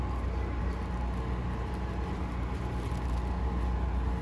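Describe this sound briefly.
Idling diesel engines, a steady low hum.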